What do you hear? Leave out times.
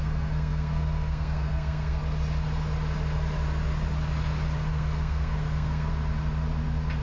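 Steady low hum of a car idling at a stop, heard from inside the cabin, with other traffic passing.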